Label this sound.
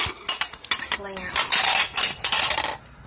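clatter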